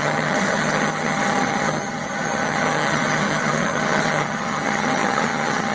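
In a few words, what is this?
jet airliner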